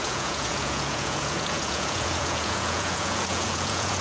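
Steady rain falling, an even hiss, with a low steady hum underneath.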